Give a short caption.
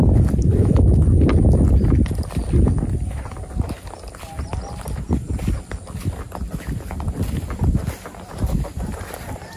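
Irregular footsteps and scuffs on a rough hillside path.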